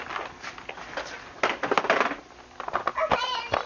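Children's voices, with a series of short plastic clicks and knocks as a Nerf blaster is set down on a table and another is picked up.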